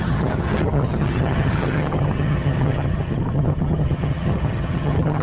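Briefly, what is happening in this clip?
Motorcycle engine running on the move, with wind rushing and buffeting on the microphone.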